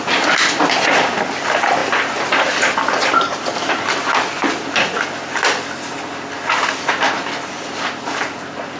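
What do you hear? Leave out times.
Scattered small knocks, clicks and rustling of papers being handled at a meeting table, in a small room.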